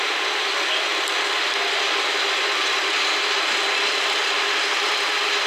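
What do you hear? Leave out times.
Two-car KiHa 47 diesel railcar set (JR West KiHa 40 series) rolling past at low speed: a steady mix of diesel engine hum and wheels on rail, with a steady low tone running through it.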